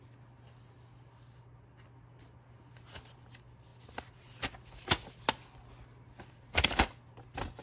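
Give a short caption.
Folded paper quick start leaflet being unfolded by hand.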